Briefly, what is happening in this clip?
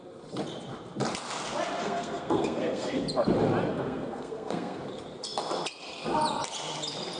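Basque pelota ball repeatedly striking the walls and floor of an indoor court and being hit back, sharp impacts that echo in the hall, with voices throughout.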